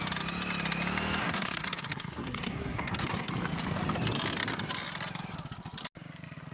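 Motorcycle engine revving unevenly while its nail-spiked front tyre spins on a board of upright nails, with a rapid clatter of clicks from the spikes. The sound cuts out for an instant about five and a half seconds in, then a steadier engine sound follows.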